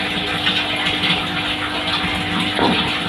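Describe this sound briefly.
Soft scratching and rustling of hair being combed and handled close by, over a steady hiss and low hum.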